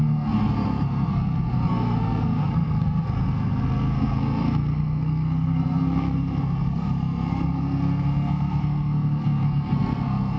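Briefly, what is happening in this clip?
Motorcycle engine heard from on board the moving bike, its pitch rising and falling again and again as it accelerates and slows through the bends.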